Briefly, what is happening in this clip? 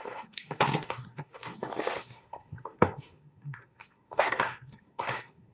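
Trading card pack wrappers being torn open and crinkled, with cards handled in between, in irregular rustling bursts.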